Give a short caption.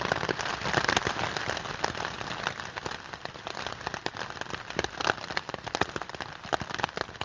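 Raindrops hitting a tent's fabric.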